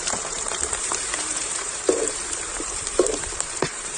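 Freshly added sliced onions and garlic cloves sizzling and crackling in hot oil in a wide metal kadai. The sizzle slowly eases, with a sharp pop near the end.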